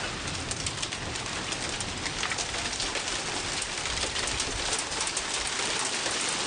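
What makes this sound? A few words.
hail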